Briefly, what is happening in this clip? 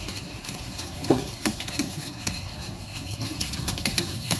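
Wire balloon whisk beating a thick yogurt sauce in a ceramic bowl: a fast, continuous run of light clicks and scrapes as the wires strike the bowl.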